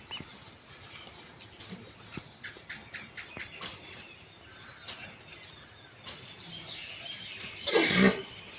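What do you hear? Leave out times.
Birds chirping and calling in scattered short notes.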